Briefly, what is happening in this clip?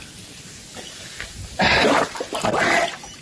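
Mountain bike tyres splashing through water on a flooded trail, in several short bursts after a quiet start.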